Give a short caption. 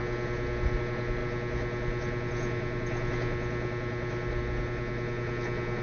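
A steady electrical buzzing hum, with a few faint clicks and small mouth sounds of someone chewing soft rice cake off a fork.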